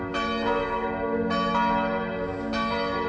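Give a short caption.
The Felsenkirche's church bells ringing: a steady, unbroken run of strokes whose tones overlap and ring on between strikes.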